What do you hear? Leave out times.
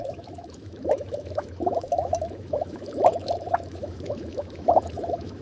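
Water bubbling and dripping in separate gurgling plops.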